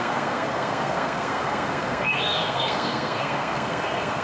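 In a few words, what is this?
bird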